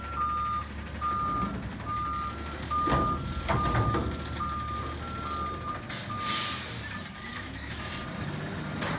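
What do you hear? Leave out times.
Front-loader garbage truck working a dumpster.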